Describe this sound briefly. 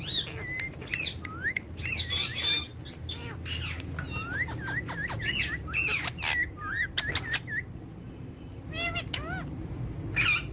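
Indian ringneck parrots squawking and chirping: a rapid run of short, rising and falling whistled calls.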